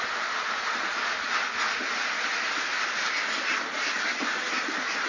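A large flock of ducks quacking all at once, a dense, steady din with no pause.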